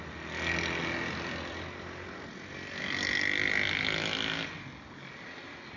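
Beer being poured from a bottle into a goblet, gurgling and fizzing as the head builds, swelling about half a second in and again midway. A low rumble like passing road traffic runs underneath.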